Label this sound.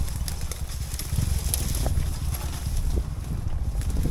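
motorcycle engine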